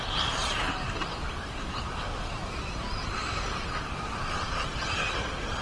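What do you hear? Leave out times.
1/8-scale electric RC truggies racing on a dirt track.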